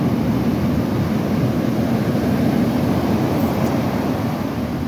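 Surf breaking and washing over the beach, mixed with the outboard motor of a small fishing launch running as it powers out through the waves.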